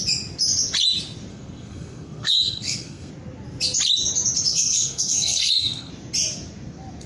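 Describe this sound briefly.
Caged jalak (myna) calling.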